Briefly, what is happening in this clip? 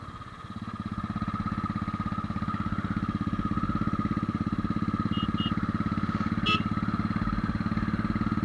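Motorcycle engine running steadily under load while climbing a mountain road.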